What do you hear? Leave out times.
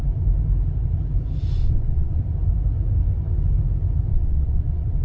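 Steady low rumble of a car driving slowly, its engine and tyre noise heard from inside the cabin.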